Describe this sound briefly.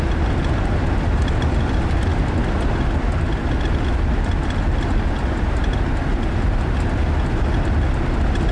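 Car driving at road speed, heard from inside the cabin: a steady low rumble of engine and tyre noise, with a few brief clicks.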